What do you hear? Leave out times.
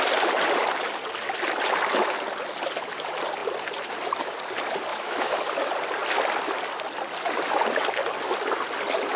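Flowing river water: a steady rushing wash that swells and eases now and then.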